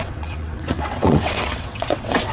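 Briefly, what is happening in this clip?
A tangled handful of jewelry, bracelets and chains, clinking and jangling as it is pulled out of the box.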